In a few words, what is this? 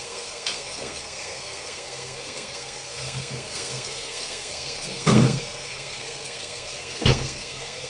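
water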